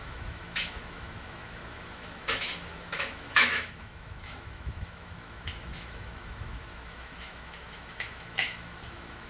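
About ten sharp clicks and knocks at irregular intervals, the loudest about three seconds in, over a faint steady hum.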